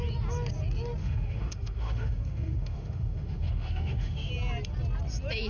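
People talking, with voices coming and going, over a steady low rumble.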